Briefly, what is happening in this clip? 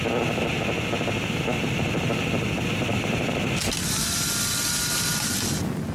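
Hands handling the paper pages of a hardcover planner: a faint, continuous rustle of fingers on paper.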